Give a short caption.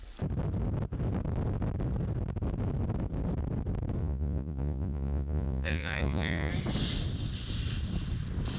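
Wind buffeting the microphone.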